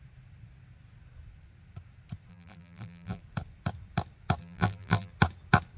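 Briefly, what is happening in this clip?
Hammer driving a fence staple into a wooden fence post to hold barbed wire.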